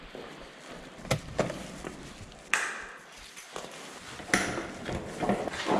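Sharp knocks and rattles of bicycles being handled and pulled out of a crowded rack, about six distinct clanks, in a bare concrete room.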